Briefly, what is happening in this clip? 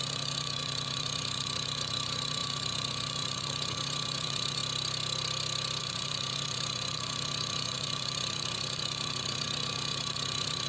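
Engine idling steadily: a constant hum with a thin, steady high whine over it.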